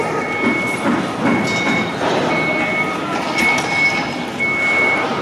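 Vehicle warning beeper sounding a high, evenly spaced beep about once a second, over city street noise, with a single knock about three seconds in.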